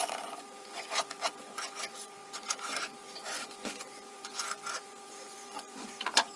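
Pencil scratching along the edge of a curved template as it is traced onto a wooden plank, in short irregular strokes, with a sharper knock near the end.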